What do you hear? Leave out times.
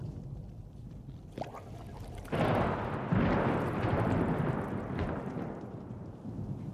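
Rolling thunder.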